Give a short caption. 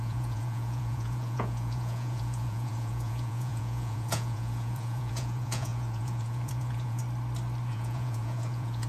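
Yukon potato chunks frying in oil in a nonstick skillet, a steady sizzle with a few sharp clicks of the spatula against the pan. Under it runs a loud, steady low hum.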